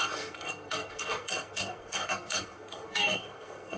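A metal spatula scraping and clinking irregularly against a stainless steel pan while raw Gobindobhog rice is stirred and lightly fried in ghee. The loudest knock comes a little past three seconds in.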